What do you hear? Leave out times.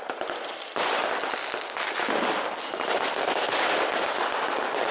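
Fireworks and firecrackers going off in a continuous stream of bangs and crackling.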